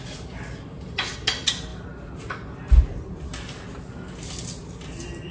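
Kitchen handling clatter: a few light clicks and knocks of utensils and a wooden cutting board on the counter, and one heavy thump about three seconds in.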